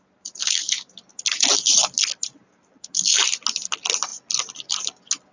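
Foil wrapper of a Topps Chrome baseball card pack crinkling and tearing as it is opened and peeled back from the cards, in a string of short bursts.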